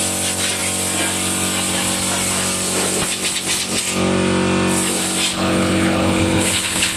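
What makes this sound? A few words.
machine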